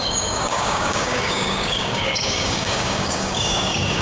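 Badminton play on a wooden indoor court: athletic shoes squeak repeatedly on the floor, and a few sharp clicks of shuttlecocks being struck come through, the loudest just after the start.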